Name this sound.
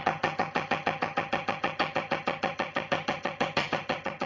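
knife chopping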